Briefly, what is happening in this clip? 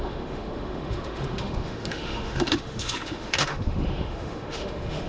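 Water sloshing and trickling aboard a small boat, with scattered clicks and knocks throughout.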